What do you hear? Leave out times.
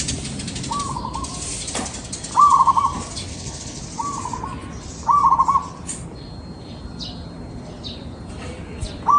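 Zebra dove calling.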